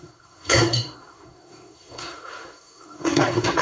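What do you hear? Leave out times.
Dishes and cutlery clinking and clattering in a dishwasher rack as they are handled.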